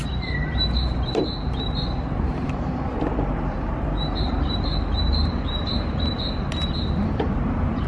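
A small bird chirping in rapid series of short high notes, in two bouts, over a low steady background hum. A single sharp click stands out about one and a half seconds in.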